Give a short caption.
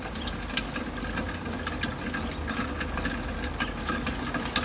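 Distant Airbus A320 jetliner passing high overhead, its IAE V2500 turbofans heard as a low drone over a steady hiss.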